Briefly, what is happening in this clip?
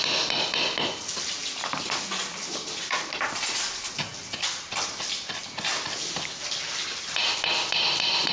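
Paving hammer striking small stone cobbles as they are tapped down into a sand bed and trimmed by hand, in quick repeated sharp clinking taps.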